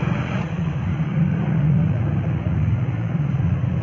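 A motor running steadily, giving a continuous low drone with a fast flutter in it.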